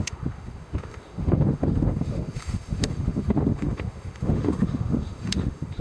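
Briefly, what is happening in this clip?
Wind buffeting the microphone in gusts, over the faint hoofbeats of a horse trotting on a sand arena surface, with a few sharp clicks.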